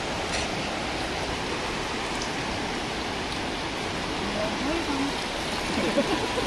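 Steady rush of a flooded river's fast-flowing water, an even hiss with no breaks, with a brief knock or splash about 6 seconds in.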